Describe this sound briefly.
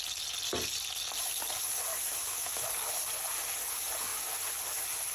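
Ginger-garlic paste frying in hot ghee in a steel wok.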